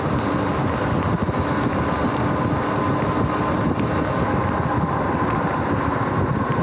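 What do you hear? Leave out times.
Riding an electric bike on a wet road: loud wind rush and road noise, with the motor's steady whine underneath.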